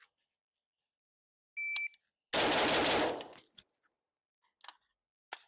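AK-pattern rifle fired in a very loud, rapid string of shots lasting under a second, about two and a half seconds in. A short beep comes just before it, and a few fainter single clicks follow.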